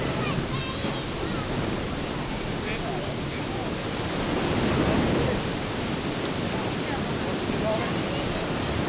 Soundscapes > Urban
AMBSea Beach with waves, birds, nearby walla, passing helicopter 6PM QCF Gulf Shores Alabama Zoom H1n
A beach in late afternoon, summer. Orange Beach, Alabama. Waves, wind, a passing helicopter. Nearby walla of adults and kids playing and swimming
wind, helicopter, beach, waves, kids-playing